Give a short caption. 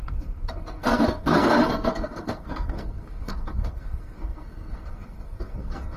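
Wind buffeting the microphone with a steady low rumble.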